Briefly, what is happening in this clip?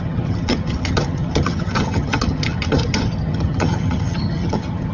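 Long-haired cat clawing a weathered wooden fence post with its front paws: rapid, irregular scratching and clicking of claws on dry wood.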